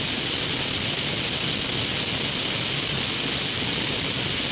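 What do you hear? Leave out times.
Steady rush of airflow and engine drone from a Grob G109 motorglider in flight, heard through a camera mounted on its wing. The noise is constant throughout, with its hiss dominating.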